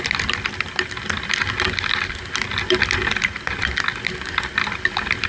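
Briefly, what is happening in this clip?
Raindrops striking a hard surface right by the microphone, heard as dense, irregular clicks.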